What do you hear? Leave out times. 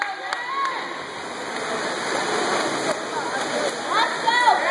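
Splashing water from freestyle swimmers, heard as a steady wash, with spectators' voices shouting and calling out over it in short bursts.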